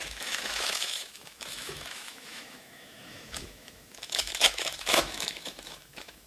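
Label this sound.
card pack wrapper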